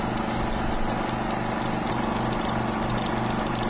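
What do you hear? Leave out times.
Film projector running: a steady hum with a fast, even mechanical flutter and rougher, louder stretches now and then.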